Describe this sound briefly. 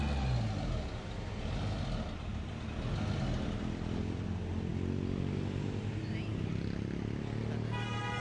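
Heavily loaded diesel cargo truck labouring up a steep grade.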